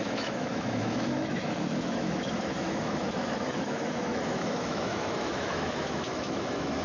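A steady engine-like drone with hiss, unchanging throughout, with faint scattered ticks.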